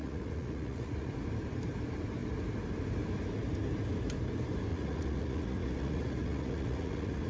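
Steady low rumble of a car running at idle, heard from inside the cabin, with a few faint clicks as the headlight switch is turned.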